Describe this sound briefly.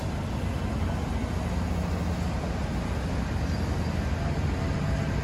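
Diesel-electric freight locomotives, a Union Pacific unit and a BNSF GE ES44C4, passing at close range with their engines running in a steady low rumble.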